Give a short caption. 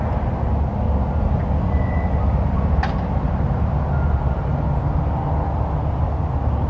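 Steady low outdoor rumble.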